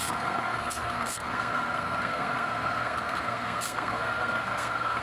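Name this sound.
metal lathe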